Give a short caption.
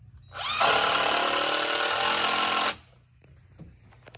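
Cordless drill driving screws into wooden rafters in two runs: a short one whose pitch rises and falls.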